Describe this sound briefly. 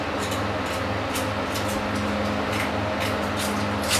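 Scattered small clicks and taps of hard-boiled eggs being peeled with a small knife, bits of shell falling into an enamel bowl.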